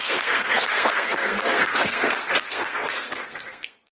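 Small audience applauding with many irregular hand claps, dying away near the end.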